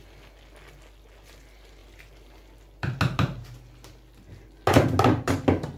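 Kitchen utensils knocking against a cooking pan: a couple of knocks about two and a half seconds in, then a quick run of louder knocks near the end.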